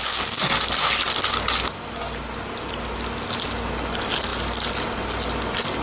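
Gloved hands squelching cold naengmyeon noodles through a wet gochujang sauce in a glass bowl, a busy wet crackling. It stops suddenly about one and a half seconds in, leaving only faint light clicks of handling.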